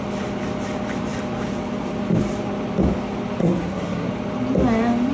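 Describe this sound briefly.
Steady appliance hum.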